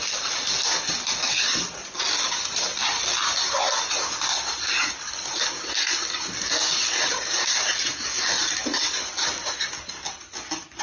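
Inflated latex modelling balloons squeaking and rubbing against each other and the hands as they are twisted and joined together, a busy run of short squeaks with a few sharper ones.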